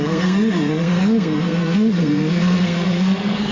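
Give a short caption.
A 125 cc motocross bike's engine ridden hard, heard close up from the bike. It revs up in quick rising sweeps and drops back on shifts and off the throttle, over and over.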